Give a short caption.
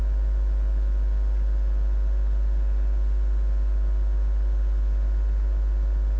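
Steady electrical mains hum, a deep buzz with a stack of fainter steady overtones.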